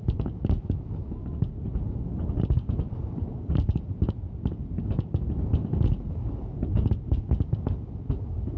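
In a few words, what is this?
fireworks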